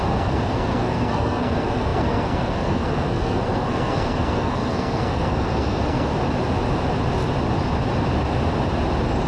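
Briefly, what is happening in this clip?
Steady, loud, echoing noise of an indoor go-kart track hall, with kart engines and hall machinery blending into one even din.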